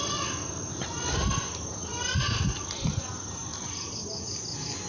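Background chirping of insects and birds: a steady high insect whine, repeated sweeping chirps, and a short run of quick pulses about three and a half seconds in. A few soft low knocks sound in the middle.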